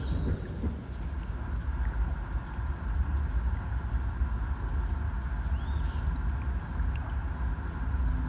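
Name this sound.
ambient rumble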